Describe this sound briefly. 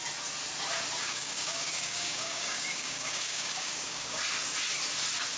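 Floured beef shank slices searing in hot olive oil in a pan: a steady sizzle, flaring briefly a few times as tongs move the meat.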